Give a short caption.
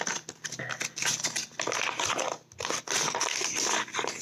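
Folded paper leaflet being unfolded and handled: irregular crinkling and crackling.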